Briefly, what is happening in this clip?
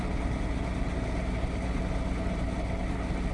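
Yamaha MT-07 motorcycle's parallel-twin engine running under way.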